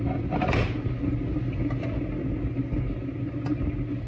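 A metal ladle clinks once, sharply, against a ceramic-coated frying pan about three-quarters of a second in, with a few fainter ticks later, over a steady low kitchen hum.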